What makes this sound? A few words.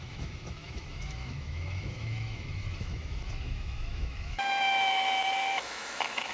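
car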